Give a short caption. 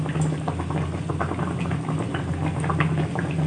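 Hot refined oil sizzling and crackling in a kadhai around a pua, a batter fritter deep-frying. The sound is faint: many small rapid crackles over a low steady hum.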